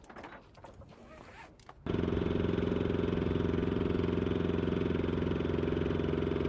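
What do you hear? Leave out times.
A few light knocks and clatters.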